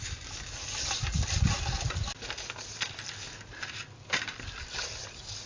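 Salt sprinkled by hand onto a roasted ostrich leg, pattering on the meat and the metal tray, followed by scattered light crinkles and clicks as the leg is handled.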